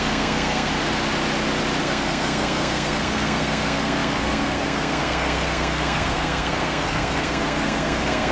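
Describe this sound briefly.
Small gasoline engine running steadily to drive a portable grain auger, over the rushing hiss of shelled corn pouring from the bin's unload auger into the auger hopper.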